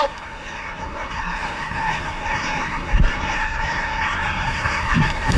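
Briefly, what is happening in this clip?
Canada geese honking in several separate bouts.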